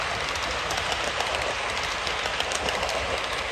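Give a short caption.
OO gauge model train running on the layout.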